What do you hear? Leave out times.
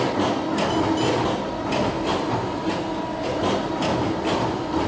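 Workshop machinery running: a steady mechanical clatter of rapid clicks over a constant hum, with no pauses.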